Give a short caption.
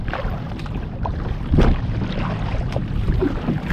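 Water sloshing and splashing around a kayak, with scattered knocks and a few louder splashes, over a steady low rumble of wind on the microphone.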